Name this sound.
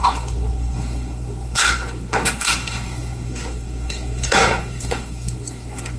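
can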